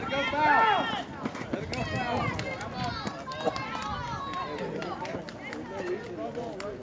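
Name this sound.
crowd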